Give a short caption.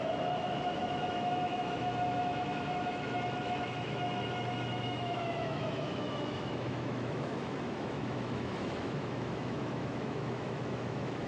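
Metro de Madrid 9000-series (9400 subseries) electric train pulling into the platform and braking to a stop. The wheels rumble loudly as it enters, and the motor whine falls steadily in pitch.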